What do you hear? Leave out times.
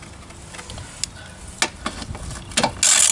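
Ratchet wrench being worked on a bolt in a lawn mower deck.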